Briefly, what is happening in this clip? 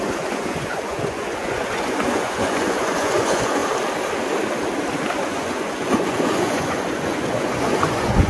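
Sea surf washing steadily on the shore.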